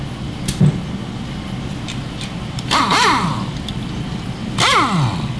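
Two short bursts of an air tool, most likely a pneumatic impact wrench driving the screw of a bushing press, about three and five seconds in. Each burst has an air hiss and ends with the motor spinning down in falling pitch. A couple of sharp metal clinks come about a second in.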